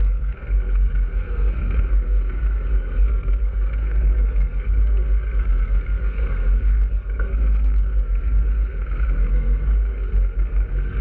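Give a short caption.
Heavy wind buffeting the microphone of a camera moving along a highway shoulder, mixed with steady road and traffic noise.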